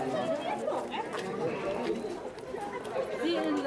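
Crowd chatter: several people talking at once, their voices overlapping so that no single voice stands out.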